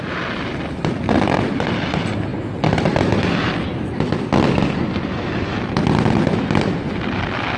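Aerial fireworks display: shells bursting in clusters of sharp bangs a second or two apart, with a steady crackling haze between them.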